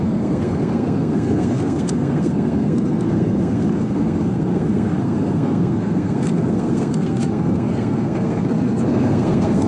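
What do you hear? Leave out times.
Steady low rumble of engine and airflow noise inside the cabin of an Airbus A350-900 in flight.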